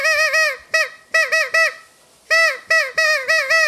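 A small green handheld horn blown by mouth, sounding a honking note in rapid short toots. The toots come in three quick bursts, with a short pause just past halfway, and each toot drops in pitch as it ends.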